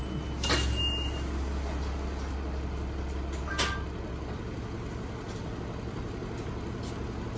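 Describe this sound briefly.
Orion VII diesel city bus heard from inside the passenger cabin: a steady engine hum with road rumble and a few small rattles.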